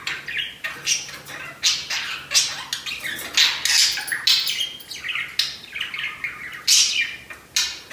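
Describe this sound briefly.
Budgerigars chattering with irregular chirps and warbles.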